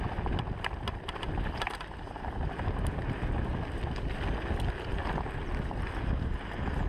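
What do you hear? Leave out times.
Wind buffeting the camera microphone as a Trek 4500 hardtail mountain bike speeds downhill on a gravel road, over a steady low rumble of the tyres on gravel, with many small rattles and clicks from stones and the shaking bike.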